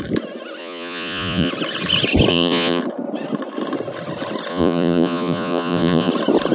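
Small RC rock crawler's electric motor and geared drivetrain whining under load as it climbs a steep rock face, with tyres scrabbling on the rock. It comes in surges, loudest about one and a half to two and a half seconds in, easing briefly after that and picking up again.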